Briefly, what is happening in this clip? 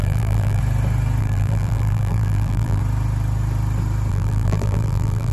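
Boxer 427 mini skid steer's engine running steadily, fitted with a new muffler.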